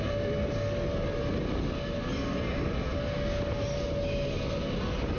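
Move It 18 fairground swing ride running through its cycle: a loud, steady mechanical rumble with a held whine through most of it, amid general funfair noise.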